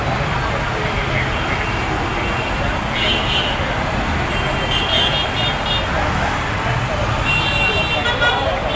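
Busy city street traffic: a steady bed of auto-rickshaw, motorcycle and car engines with crowd voices. Short vehicle horn toots sound several times, about three, five and eight seconds in.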